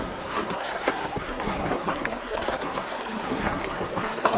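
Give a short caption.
Lake water lapping and splashing gently, a steady wash of small irregular splashes.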